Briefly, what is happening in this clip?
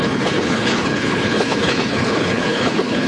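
Double-stack intermodal freight train cars rolling steadily past at a grade crossing, a loud, even rumble with a thin steady high tone over it.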